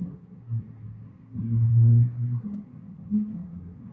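A low rumble that swells and fades unevenly, loudest about two seconds in.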